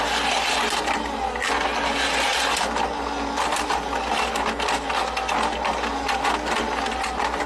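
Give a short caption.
Battery-powered penguin slide toy running: a steady rattling clatter of plastic clicks as its moving stair lift carries the little penguins up and they run down the track.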